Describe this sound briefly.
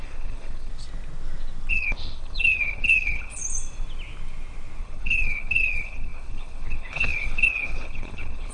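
Small birds chirping.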